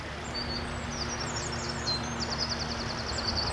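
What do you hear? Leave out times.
Outdoor canal-side ambience with a steady low engine hum.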